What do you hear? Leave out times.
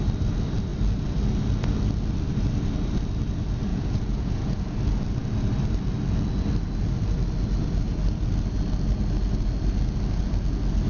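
Boeing 757 cabin noise during final approach and landing: a steady, deep rumble of the engines and rushing air heard inside the cabin over the wing, carrying on without a break through touchdown and the roll-out on the runway.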